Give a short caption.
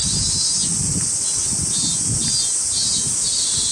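A high, steady chorus of summer insects, with short pulsed chirps over it now and then.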